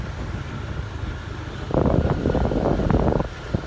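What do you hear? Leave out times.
A motorbike riding along a lane: a steady low engine rumble under wind noise on the microphone.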